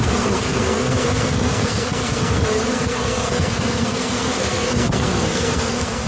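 A crowd of honeybees buzzing as they fly and feed at an open feeder: a steady, even hum, with one brief click about two-thirds of the way through.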